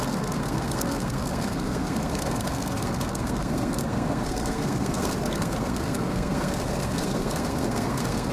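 Steady low rumble of road and wind noise from inside a moving vehicle, with no change through the stretch.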